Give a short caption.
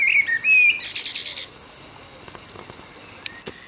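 Common blackbird singing.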